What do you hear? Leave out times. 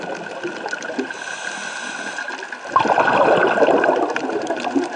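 A scuba diver breathing underwater.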